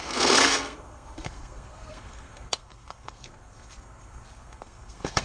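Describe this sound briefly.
Paintballs poured from a pod into a paintball marker's hopper.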